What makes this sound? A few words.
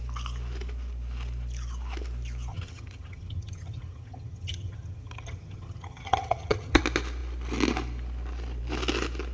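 ice chewing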